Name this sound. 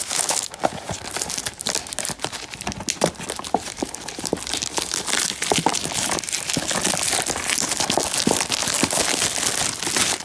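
plastic wrap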